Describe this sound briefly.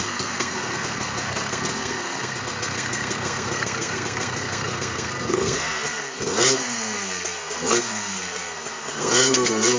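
Dirt bike being kick-started: a few knocks from the kick-starter.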